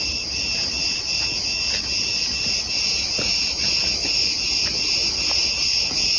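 Chorus of cicadas: a steady high-pitched buzz with a faint regular pulsing underneath.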